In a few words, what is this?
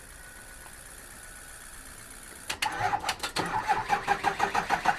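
diesel engine cranking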